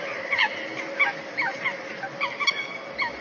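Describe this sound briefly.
A flock of geese honking.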